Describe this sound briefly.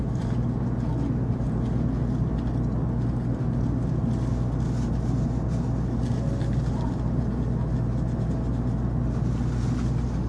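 Steady low hum inside an N700 series Shinkansen car standing at a platform.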